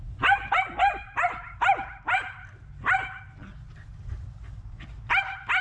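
A dog barking: a quick run of seven sharp, high barks, then two more about two seconds later.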